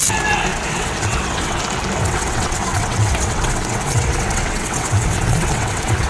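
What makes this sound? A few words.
frying, simmering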